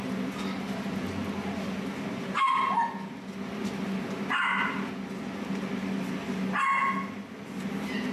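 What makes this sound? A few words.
puppy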